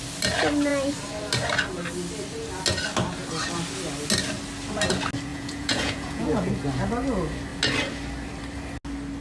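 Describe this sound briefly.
Food sizzling in a pan while it is stir-fried.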